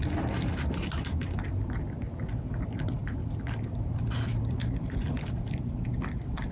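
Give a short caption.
Domestic cat eating dry kibble from a wooden bowl: soft, irregular crunches and clicks as it bites and chews the pellets, with a few sharper crunches now and then.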